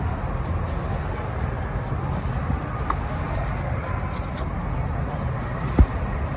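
Knife cutting and scraping through the soft flesh of a halved jackfruit, with small scratchy clicks and one dull thump about six seconds in, over a steady low background rumble.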